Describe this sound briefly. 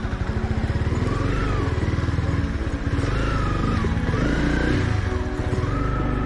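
Honda CB300's single-cylinder engine running as the bike is ridden.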